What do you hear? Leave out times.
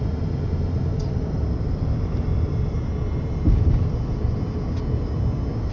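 Road noise heard inside a moving car's cabin: a steady low rumble of tyres and engine on the bridge deck.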